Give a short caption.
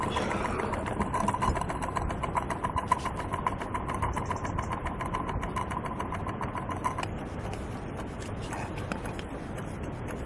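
Small model live steam engine fired from a copper vertical boiler, running steadily and spinning a wooden propeller.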